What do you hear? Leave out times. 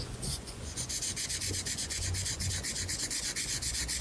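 Pencil shading fast on sketchbook paper: long runs of quick back-and-forth scratching strokes, broken by a few short pauses, with several sharp taps.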